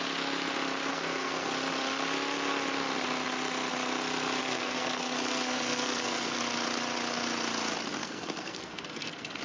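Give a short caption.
Antique John Deere tractor engine pulling hard at steady speed under the load of a weight-transfer sled.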